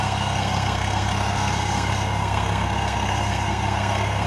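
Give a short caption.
Swaraj 855 tractor's three-cylinder diesel engine running steadily under load, driving a rotavator through paddy stubble; it grows a little louder as the tractor comes closer.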